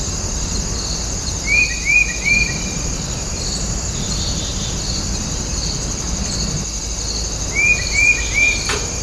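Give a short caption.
Insects trilling steadily, high-pitched.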